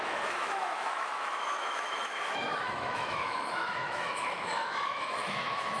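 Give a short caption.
Basketball being dribbled on a hardwood court in a gym, under steady chatter and calls from a packed crowd of spectators.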